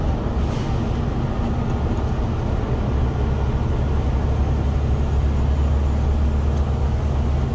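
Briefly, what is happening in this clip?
Scania single-deck bus's diesel engine running steadily under way, a loud low drone heard inside the passenger cabin from the back seats.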